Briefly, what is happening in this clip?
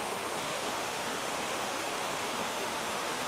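Water cascading over rocks in a small rocky waterfall, a steady rushing.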